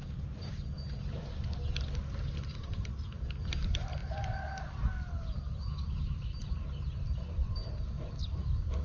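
Wind rumbling on the microphone, with scattered rustles and clicks of hands and rod moving through grass and water hyacinth. A short animal call is heard about three and a half seconds in, lasting about a second.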